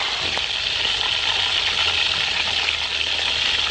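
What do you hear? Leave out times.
Whole fish deep-frying in hot oil in a wok: a loud, steady sizzle that starts as the fish goes into the oil, with scattered small pops.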